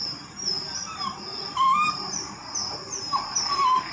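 Puppies whimpering: a string of short, high-pitched whines, some falling in pitch, coming more often toward the end.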